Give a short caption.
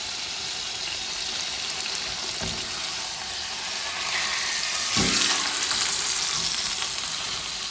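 Beef roast searing in hot oil in a frying pan, with a steady sizzle.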